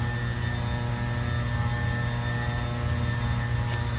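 A steady machine hum made of several even tones, strongest in the low range, unchanging throughout, with one faint tick a little before the end.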